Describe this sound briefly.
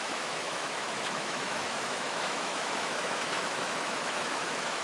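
Flowing water of a mountain stream, a steady rushing hiss.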